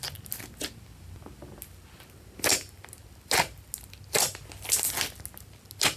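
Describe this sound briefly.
Hands squishing, squeezing and stretching glossy slime, making irregular sticky clicks and crackles that bunch up into louder runs.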